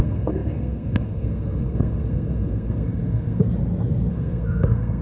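A soccer ball being passed back and forth in the air: about seven sharp thuds of foot or head on the ball at uneven intervals, over a steady low rumble.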